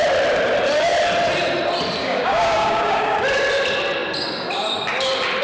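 Basketball being dribbled on a hardwood gym floor during play, with players' shouts echoing in the large hall.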